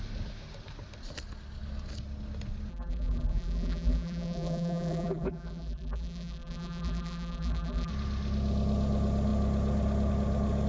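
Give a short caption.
Subaru Sambar kei truck's engine, mounted under the bed, idling steadily after its coolant leak has been repaired, while the underside is checked for drips.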